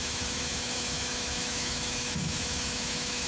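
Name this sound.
impact wrench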